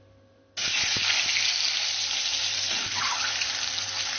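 Hot oil sizzling steadily in a kadai as peeled boiled eggs fry in it, starting suddenly about a second in with a few light knocks.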